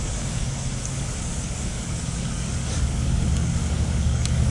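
Steady low rumble with an even hiss of water from a large pond spray fountain running, with one faint click about four and a half seconds in.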